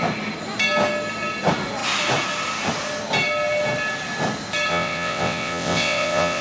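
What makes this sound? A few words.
steam locomotive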